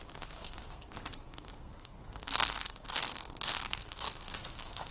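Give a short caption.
Clear plastic bags around squishy toys crinkling and rustling as the bagged toys are handled and set down on a pile of others, irregular throughout, with a few louder brief bursts.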